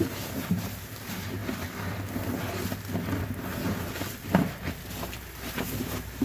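Soapy, foam-laden sponges being squeezed and pressed by hand, giving irregular wet squelches and foam crackling, with the loudest squish about four and a half seconds in.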